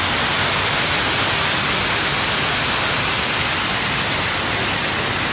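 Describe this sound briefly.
Steady rush of water falling down the stone walls of the 9/11 Memorial's reflecting pool into the basin.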